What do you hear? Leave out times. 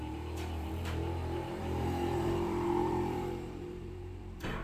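A Sea-Doo personal watercraft engine is started out of the water.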